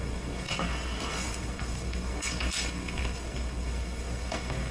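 A few scattered light clicks and taps as a stiff acetate sheet and a paper card are handled and pressed flat on a cutting mat. The sharpest click comes a little under three seconds in.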